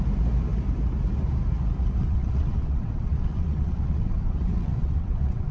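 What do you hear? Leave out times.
Steady rumble of road and engine noise inside a moving car's cabin, with no clear changes.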